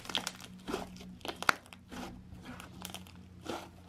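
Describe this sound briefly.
Slime being stretched, folded and squeezed by hand, giving off irregular sharp pops and clicks as trapped air bursts through it, with a sticky crackle between them.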